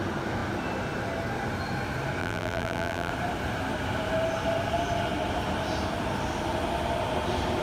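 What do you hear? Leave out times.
JR East E233-series electric commuter train pulling out and picking up speed: its traction motors whine, rising in pitch, over the steady noise of wheels on rail, growing slightly louder.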